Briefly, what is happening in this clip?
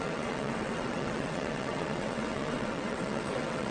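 Stone flour mill running: a steady machine hum with a few constant tones over an even noise, unchanging throughout.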